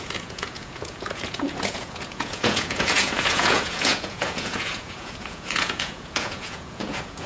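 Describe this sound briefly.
Clear plastic packaging bag crinkling and rustling in irregular bursts as it is handled and unfolded by hand.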